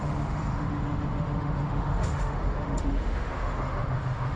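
Steady road traffic rumble with a low engine hum from vehicles crossing the bridge. A few light clicks come about two to three seconds in.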